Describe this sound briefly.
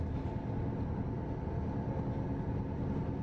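2019 Nova Bus LFS CNG transit bus under way, heard from inside the cabin. Its Cummins L9N natural-gas engine and Voith D864.6 automatic transmission give a steady drivetrain hum with several held tones over road noise and light rattles.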